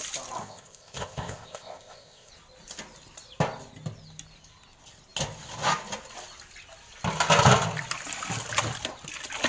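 Live fish thrashing in a metal pot of water, giving several sudden splashes, the biggest about seven and a half seconds in.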